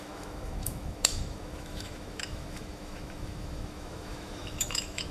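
A steel spanner levering between the old brake pads in a Kawasaki Versys 650 front brake caliper, pushing the caliper piston back into its bore. The metal on metal gives a handful of sharp clicks and scrapes. The loudest comes about a second in, and a small cluster follows near the end.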